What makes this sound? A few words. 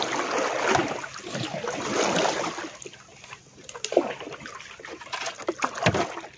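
water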